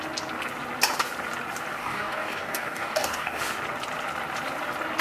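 Paella broth simmering in a wide steel pan with a steady hiss, broken three times, about two seconds apart, by light clacks of New Zealand green-lipped mussel shells being lifted from a steel bowl and set into the pan.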